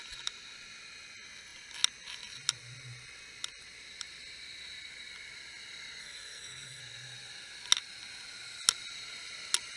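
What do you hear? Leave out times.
Underwater recording from a submerged camera over a sandy bottom.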